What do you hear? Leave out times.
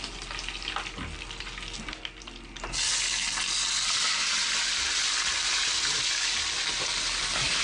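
Hot oil sizzling and spattering in a small frying pan on a portable gas canister stove, with scrapes and ticks of a metal spatula as fried fish is lifted out.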